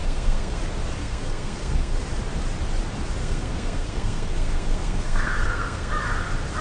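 A bird calling harshly four times in quick succession near the end, each call short and rasping, over a steady low outdoor background hum.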